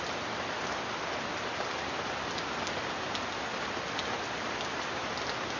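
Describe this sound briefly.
Steady heavy rain falling, with a dense even hiss and scattered drop ticks.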